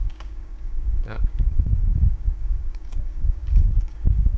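A few computer keyboard keystrokes over irregular low rumbling bumps on the microphone, with a steady low hum.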